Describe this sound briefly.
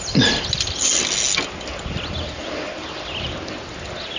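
A spinning reel worked against a hooked northern pike, with faint water sounds.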